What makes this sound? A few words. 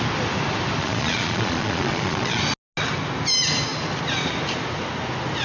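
monkey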